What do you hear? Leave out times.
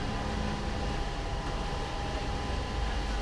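Steady low rumble of a 2003 Gillig Phantom transit bus driving, heard from inside the passenger cabin.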